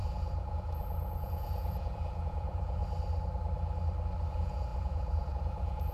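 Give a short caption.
A catamaran cruiser's engines running steadily under way, heard from the bow as a loud low rumble with a steady hum over it.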